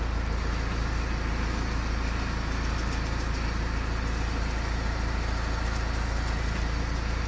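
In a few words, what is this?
car engine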